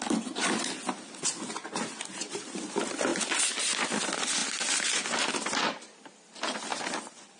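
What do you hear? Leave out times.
Unpacking a drip coffee maker by hand: cardboard box flaps and plastic wrapping rustling and crinkling in irregular bursts, with occasional knocks and clinks as the parts are handled and set down. There are short quieter pauses between bursts.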